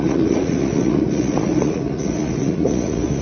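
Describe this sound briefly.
Steady airy hiss over a constant low hum, the high hiss dipping briefly several times.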